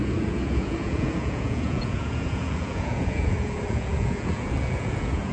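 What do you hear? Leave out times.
Diesel engine of a Mack garbage truck running with a steady low rumble.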